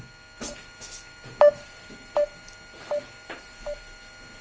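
Video-call app's alert tone: short beeps on one low pitch, repeating about every three-quarters of a second, signalling that the call's connection has dropped.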